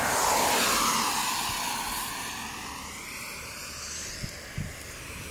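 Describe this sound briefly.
Two vehicles passing on wet asphalt, their tyres hissing on the wet road.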